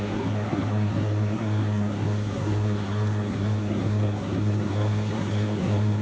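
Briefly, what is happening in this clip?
Grasshopper 325D zero-turn mower running steadily under load, its diesel engine driving the deck blades and the Power Vac blower as it picks up leaves.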